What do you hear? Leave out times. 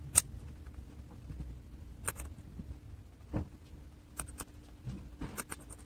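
Guinea pig biting and chewing crunchy raw vegetables.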